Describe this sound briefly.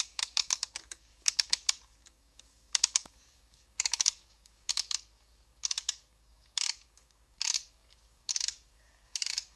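Plastic ratchet of a Bruder Liebherr toy crane clicking as its boom is worked by hand.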